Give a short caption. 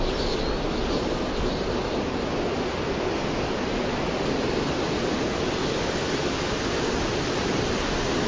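Wind blowing through a forest canopy.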